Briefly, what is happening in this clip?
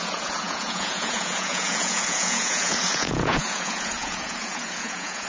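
Rain-fed runoff stream rushing over rocks and spilling down a low concrete ledge in small cascades.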